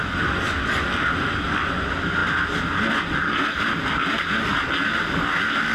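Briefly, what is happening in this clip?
A row of motocross dirt bikes running steadily at the starting gate, among them the rider's own Kawasaki KX250F four-stroke, heard through a helmet-mounted camera.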